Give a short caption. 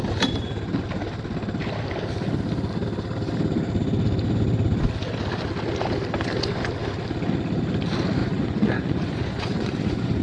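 Small Mercury outboard motor running steadily at trolling speed, with wind buffeting the microphone.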